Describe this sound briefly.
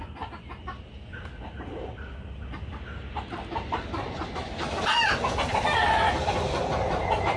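Domestic chickens clucking.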